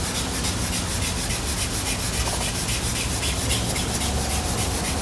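2000-grit sandpaper wet-sanding a car's black clear coat under fingertip pressure: a steady scratchy rasp in quick, even back-and-forth strokes, about five a second. There is little squeak, which is the sign of light pressure, since squeak normally means too much pressure.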